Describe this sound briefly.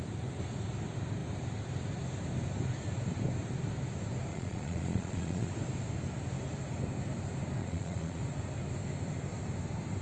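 Steady drone of a river cruise boat's engine under wind and water noise, with a constant low hum.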